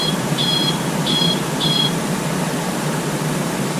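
Orp Smart Horn bicycle horn beeping four times in quick succession, heard faintly from inside a car with the windows closed.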